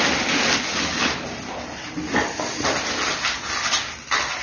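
Rustling and crinkling of cardboard sweet boxes and plastic packaging being handled and opened, with a few sharper clicks and taps.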